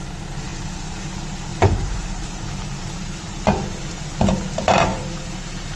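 A pan of steamed taro and onions sizzling steadily once its lid is lifted, with several sharp knocks and clinks of cookware. The loudest comes near the end and rings briefly.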